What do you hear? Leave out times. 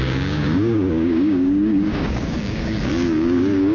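GasGas 250 motocross bike's engine under hard riding, its pitch repeatedly climbing and dropping as the rider accelerates, shifts and backs off through the turns.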